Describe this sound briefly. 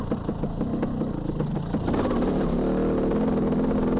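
Off-road motorcycle engine close to the microphone, its pitch rising and falling continuously as the throttle is worked over a rough trail, with scattered knocks and rattles from the bike over the ground.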